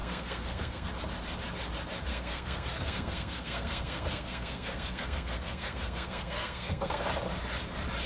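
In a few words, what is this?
whiteboard eraser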